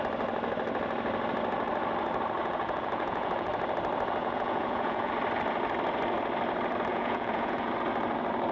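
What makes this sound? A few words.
helicopter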